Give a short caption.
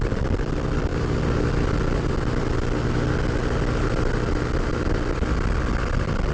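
Honda Click 150i scooter's single-cylinder engine running steadily at highway cruising speed, around 110 km/h, under a heavy rush of wind noise.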